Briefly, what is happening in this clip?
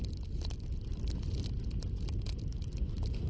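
A volcano board sliding fast down loose volcanic gravel: a steady loud scraping with a dense crackle of grit and small stones, over a low rumble of wind buffeting the camera microphone.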